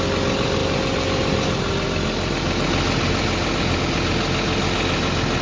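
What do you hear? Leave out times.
Diesel engine of a Wirtgen W1000F cold milling machine running loudly and steadily.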